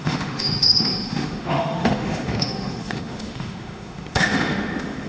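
Sneakers squeaking and feet running on a wooden sports-hall floor, echoing in the big hall, with a single sharp thump about four seconds in.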